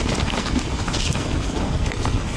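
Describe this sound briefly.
Mountain bike ridden down a leaf-covered dirt trail: wind buffeting the microphone with a steady low rumble, tyres rolling over leaves and dirt, and frequent knocks and rattles from the bike as it goes over bumps and roots.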